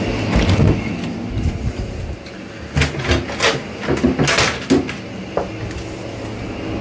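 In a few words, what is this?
door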